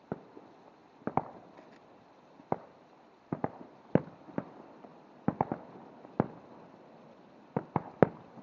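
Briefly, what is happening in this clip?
Aerial firework shells bursting in a long string of sharp bangs, each with a short echoing tail.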